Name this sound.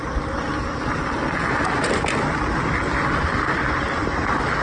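bicycle tyres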